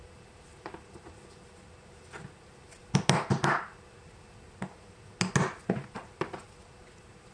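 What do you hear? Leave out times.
Screwdriver clicking and scraping against a small metal part on a wooden block.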